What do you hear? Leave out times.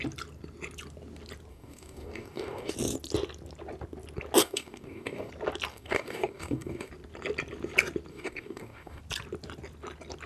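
Close-miked chewing and slurping of egg noodles in gravy: wet mouth sounds with many sharp little clicks and smacks throughout.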